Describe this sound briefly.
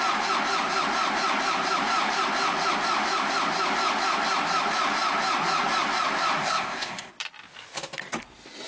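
A few clicks and knocks.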